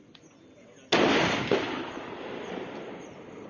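A single sniper rifle shot about half a second in, its sharp report followed by a long echo rolling away over the next two seconds or so.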